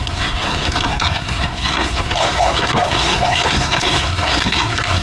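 Dry branches and twigs crackling and snapping in irregular clicks as a bare shrub's stems are grabbed and cut back. Midway, a bird gives a run of short, evenly spaced notes.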